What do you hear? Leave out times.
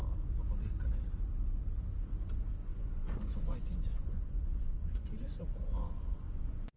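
Steady low road and engine rumble inside a compact car's cabin as it drives along.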